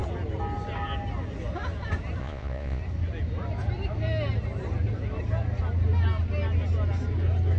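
Crowd chatter with unclear voices over a steady low rumble, which grows louder in the last two seconds. A short, thin beep-like tone sounds about a second in.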